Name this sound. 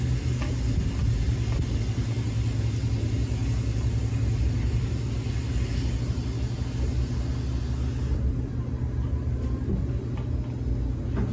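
motor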